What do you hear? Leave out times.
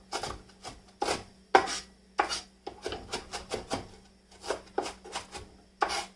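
Chef's knife dicing an onion on a cutting board.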